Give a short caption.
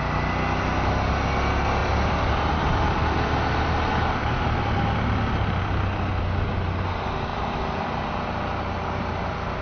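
Honda NC750X parallel-twin engine running while riding, with wind and road noise rushing past. The engine note rises and falls a few times as the throttle changes through the bends.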